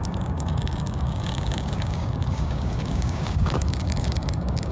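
Small birch-bark fire crackling with scattered light ticks, over a steady low rumble of wind on the microphone; one sharper click about three and a half seconds in.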